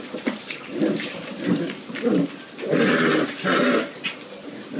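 Border collie puppies yapping in play: a string of short calls, the two loudest about three seconds in.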